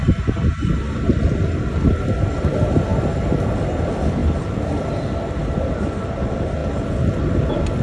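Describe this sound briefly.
Motor of a small wooden abra boat running steadily with a low rumble, heard from aboard as it cruises along a canal.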